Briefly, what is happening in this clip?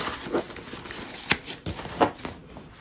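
Tissue paper and packing material rustling and crinkling as it is handled and pulled from a leather handbag's compartments, with short sharp crackles.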